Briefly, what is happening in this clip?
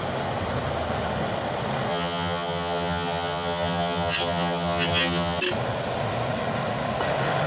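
Small backpacking gas stove, a screw-on burner on a gas canister, burning with a steady hiss under a cup of water.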